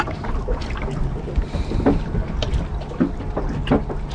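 Water lapping against a small fishing boat's hull, over a low steady hum, with scattered knocks and clicks from the boat and the handline.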